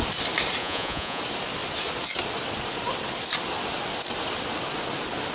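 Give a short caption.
Knife shaving the thick green peel off unripe bananas: about seven quiet, short scraping strokes at irregular intervals.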